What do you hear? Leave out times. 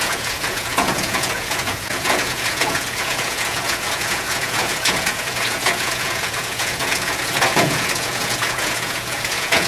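Steady rain on a tin roof.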